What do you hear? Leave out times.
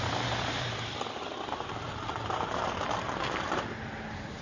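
RC4WD Beast 2 6x6 electric scale truck driving through snow, its motor and geared drivetrain running in uneven surges as the 3D-printed plow blade pushes and scrapes snow.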